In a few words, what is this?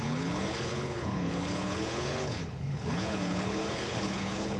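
car engine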